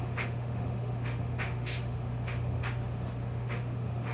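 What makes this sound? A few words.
ticking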